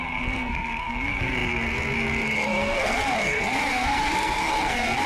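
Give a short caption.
Racing quadcopter's electric motors whining, the pitch rising and falling with the throttle.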